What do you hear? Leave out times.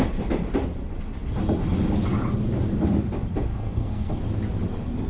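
Cabin sound of a JR 113 series electric train running: a steady low rumble of wheels and running gear, with rail-joint clacks coming through at intervals.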